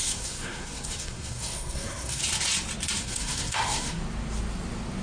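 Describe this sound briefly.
Honda Activa clutch parts clinking and scraping against a steel basin while they are handled and scrubbed with a brush, in several short clusters of sharp metallic clicks.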